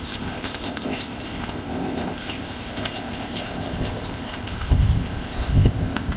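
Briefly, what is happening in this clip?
A plastic spoon stirring dye powder into water in a bowl.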